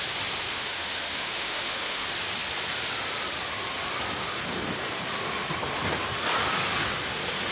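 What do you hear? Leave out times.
Hurricane wind and heavy rain: a dense, steady rush of noise with gusts swelling and easing, and a faint howl wavering in pitch.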